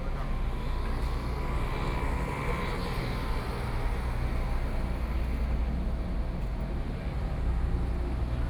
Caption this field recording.
In the temple, Traffic Sound, Hot weather, Opposite the construction site